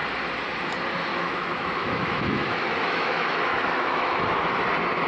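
Rolls-Royce Trent 7000 turbofans of an Airbus A330-900neo running while the airliner lines up on the runway: a steady jet engine noise that grows slowly louder toward the end.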